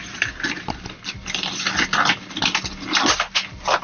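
Rubber gloves being pulled onto the hands, with a quick run of sharp snaps and rustling stretches of the rubber.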